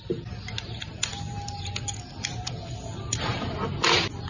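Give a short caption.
Small clicks and taps of a brake master cylinder's metal piston, spring and rubber cups being handled and worked apart by hand on a workbench.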